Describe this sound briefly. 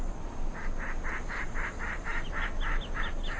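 Wild animal calls over a steady hiss and high ringing tones.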